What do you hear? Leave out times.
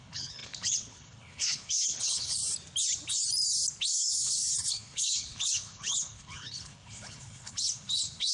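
Newborn long-tailed macaque screaming.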